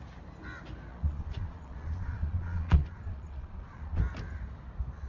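Crows cawing, with small bird chirps, while two car doors of a Hyundai hatchback shut with sharp thumps, one about three seconds in and a second just over a second later.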